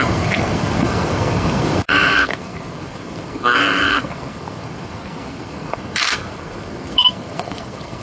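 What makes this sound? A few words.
camera shutter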